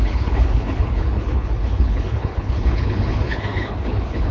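Double-stack intermodal freight cars rolling past on the rails, a steady rolling noise with no distinct wheel clicks, with wind buffeting the microphone.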